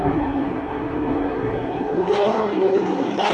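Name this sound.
race car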